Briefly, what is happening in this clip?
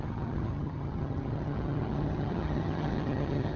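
Buses and a coach driving past on a town street, engines running as they pass and turn, with road traffic around them. The sound comes in several takes that cut off abruptly from one to the next.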